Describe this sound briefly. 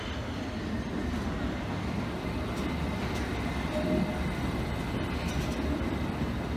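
London Underground S Stock train running along the platform: a steady rumble of wheels on rail that grows a little louder.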